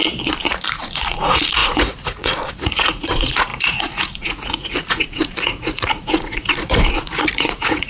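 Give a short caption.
Close-miked chewing of barbecued turkey wing.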